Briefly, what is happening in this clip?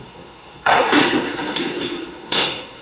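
Channel-lock pliers clanking and scraping against metal.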